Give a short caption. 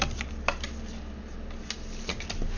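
Trading cards and a clear plastic card holder being handled, giving scattered faint clicks and light rustling.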